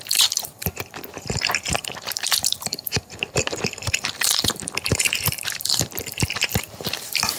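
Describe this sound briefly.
Close-up wet chewing and slurping of thick, sauce-coated jajangmyeon noodles, a steady run of mouth clicks with several sharper, louder moments.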